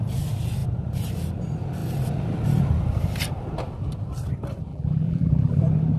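Short scraping strokes of a hand and tool working wet cement plaster on a wall, repeating irregularly over a steady low rumble.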